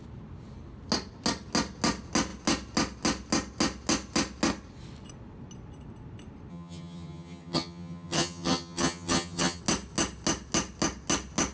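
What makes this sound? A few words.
hammer and chisel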